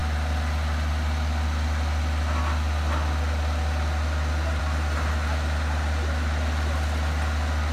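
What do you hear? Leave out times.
CASE excavator's diesel engine running at a steady, unchanging pitch, a deep constant drone.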